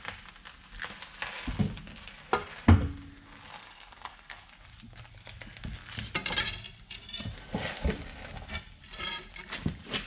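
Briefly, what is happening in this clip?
Tools and metal parts being handled during wheel-end work.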